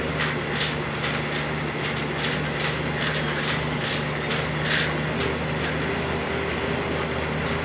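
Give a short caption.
Elliptical cross-trainer being pedalled steadily.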